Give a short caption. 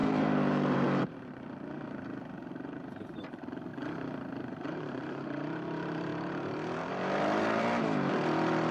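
Dirt bike engine revving hard on a steep hill climb, its pitch rising and falling over and over with the throttle.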